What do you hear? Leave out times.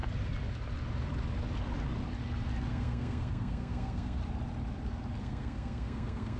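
Wind rumbling on the microphone over a steady low hum of boat engines.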